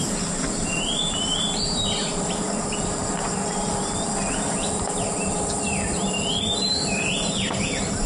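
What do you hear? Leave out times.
Insects droning steadily at a high pitch, with short chirping calls repeated in several clusters and a few sharp clicks.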